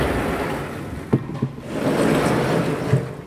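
Vertically sliding chalkboard panels being moved in their frame: two long swells of rubbing noise with a couple of knocks between them.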